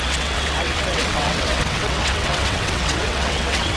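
Steady wash of pool-side ambience: freestyle swimmers splashing through the water, with a murmuring crowd behind.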